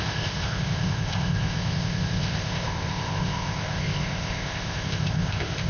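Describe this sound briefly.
A 4x4 rock crawler's engine runs steadily at low revs as the truck creeps up a steep ledge.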